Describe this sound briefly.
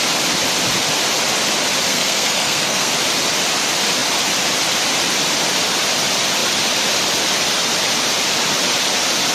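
A tall waterfall and the rocky stream below it, rushing in a steady, unbroken hiss of falling water.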